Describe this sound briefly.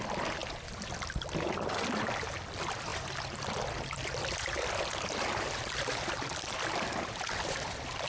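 Water splashing and gurgling.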